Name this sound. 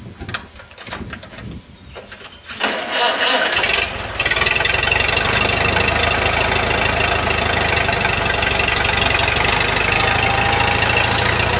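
tractor engine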